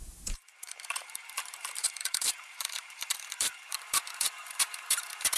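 Irregular light clicks and small rattles, several a second and busier near the end, from hands working the plastic cabinet of a Bose Acoustimass 6 Series III subwoofer as it is opened up.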